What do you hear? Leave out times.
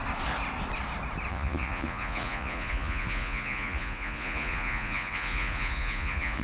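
Winter woodland ambience with birds calling, crows among them, in several short stretches that cut off abruptly. The first stretch is the loudest, with a low rumble under it; the later ones are quieter.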